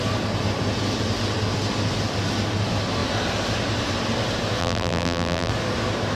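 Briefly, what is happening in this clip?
Steady running noise of a PU/PIR sandwich panel production line: an even mechanical whir over a constant low hum, with a few faint steady tones.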